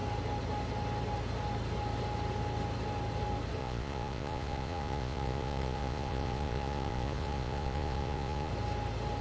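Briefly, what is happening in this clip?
Farm tractor engine running steadily at road speed, with road and wind noise.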